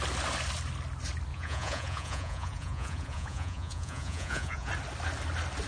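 A dog whimpering and yipping while it splashes through muddy water after a duck.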